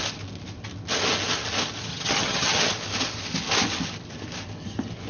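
Plastic air-cushion packing being pulled out of a cardboard shipping box, crinkling and rustling, with a few light clicks near the end.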